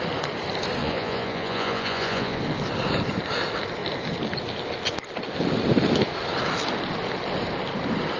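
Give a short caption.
Steady rushing noise of a recumbent bicycle on the move: wind over the rider's earpiece microphone together with rolling noise.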